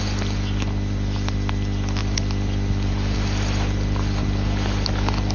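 Steady low hum with faint scattered clicks and crackle: the background noise of an old 1960s television studio recording.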